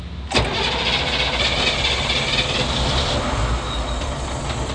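Starter motor cranking a Humvee H1's diesel V8, which turns over but does not catch: a no-start. A click comes about half a second in, then the cranking runs evenly, easing off near the end.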